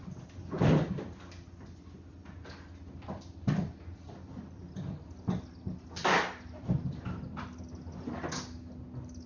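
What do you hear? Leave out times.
Irregular knocks and clatters of gear being handled on and lifted off a small plastic Pelican Bass Raider boat, with its trolling motor and battery coming off; a few sharp bangs stand out. Under them runs a low steady hum, with faint high chirping.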